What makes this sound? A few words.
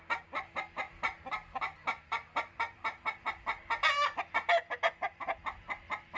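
chicken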